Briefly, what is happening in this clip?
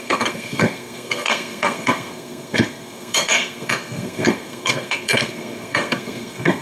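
Steel hand wrenches clicking and clinking in short irregular strokes as they turn the bolt of a crankcase puller, drawing the two halves of a Husqvarna 372 chainsaw crankcase together.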